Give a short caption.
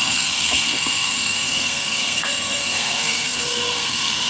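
Large vertical band saw cutting lengthwise through a thick slab of log. A steady sawing hiss with a constant high whine running through it.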